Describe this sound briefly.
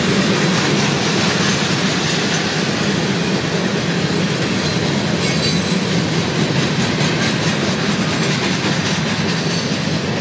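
Gondola cars of a CSX freight train rolling past close by: a steady, loud wheel-on-rail noise.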